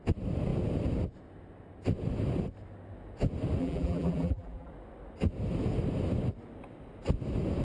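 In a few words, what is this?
balloon burner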